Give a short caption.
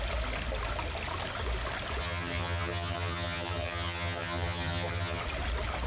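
A small rocky creek trickling faintly and steadily.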